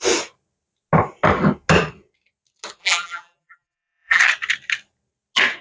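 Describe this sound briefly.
Eggs being cracked open: a string of short, sharp taps and cracks as shells are knocked against a bowl's rim and broken apart.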